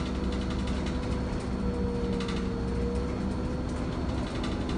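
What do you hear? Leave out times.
RTS city bus running under way, heard from inside: a steady engine and drivetrain rumble with a whine that wavers a little in pitch, and a few sharp knocks and rattles now and then.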